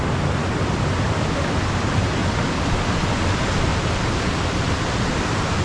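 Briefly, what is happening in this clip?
River water rushing, a steady even hiss with no breaks or changes in level.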